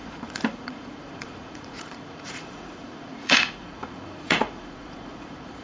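Light plastic clicks from handling a DJI Mavic Air 2S quick-release propeller, then two sharp clicks about a second apart as it is pressed and twisted onto its motor mount to lock it.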